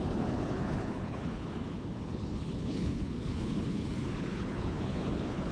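Ocean surf breaking and washing up the sand, a steady rushing, with wind buffeting the microphone.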